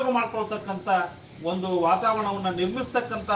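A man speaking Kannada, giving an address in continuous phrases with short pauses. A steady high-pitched hiss runs beneath his voice.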